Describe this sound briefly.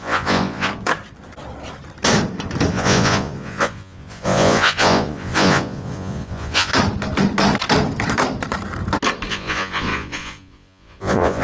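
Skateboard wheels rolling on concrete and up a ramp, with repeated sharp clacks as the board's tail and trucks strike the ground and the ramp's metal edge during tricks.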